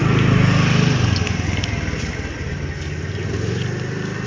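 A motor vehicle engine running, louder for the first second and a half and then settling to a lower steady hum, with a few light clicks.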